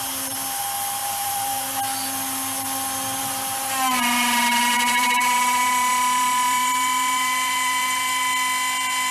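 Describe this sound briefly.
CNC milling spindle driving a 6 mm four-flute end mill through aluminium, cutting a slot with a steady whine.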